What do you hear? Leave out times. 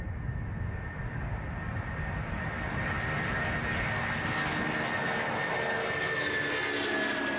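Boeing 747 jet airliner at take-off thrust, its four Rolls-Royce RB211 engines running as it lifts off and climbs away.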